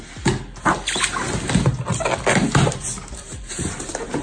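Cardboard shipping box being opened by hand: flaps scraping, rustling and knocking in irregular bursts, with a couple of louder knocks a little past two seconds in.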